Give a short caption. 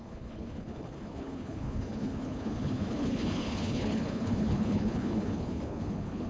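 Greater Anglia locomotive-hauled passenger train of Mark 3 coaches passing through the platform at speed.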